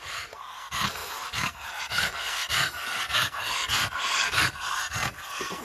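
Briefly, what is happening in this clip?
Pocket bully dog panting, a quick rhythmic run of breaths through the open mouth.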